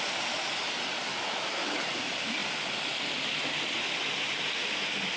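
Steady rushing of water, an even hiss that does not change.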